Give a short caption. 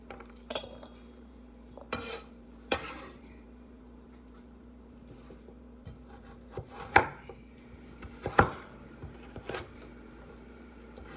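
Chef's knife chopping carrots on a wooden cutting board.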